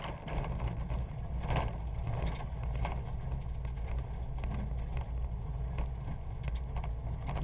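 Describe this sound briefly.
Ford Fiesta 1.2's engine running hard under racing load, heard from inside the cabin, over a heavy rumble of the car on rough dirt. Frequent sharp clatters run through it.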